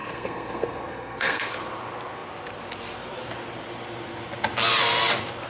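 Cordless drill running in one short burst of about half a second near the end, driving a screw into the fridge's header panel. A little over half a second in, two sharp clicks, the loudest sounds.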